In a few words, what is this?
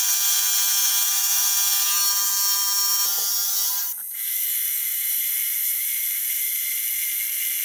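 milling machine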